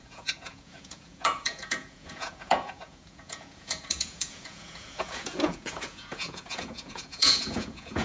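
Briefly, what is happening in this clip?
Irregular clicks and clinks of hand tools on the metal of a small engine's crankcase as someone works at the governor arm's retainer clip.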